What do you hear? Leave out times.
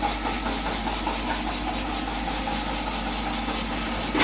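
Hitachi Zaxis 210F excavator's diesel engine running steadily as the machine works.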